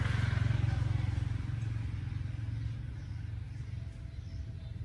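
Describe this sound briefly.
A passing motor engine.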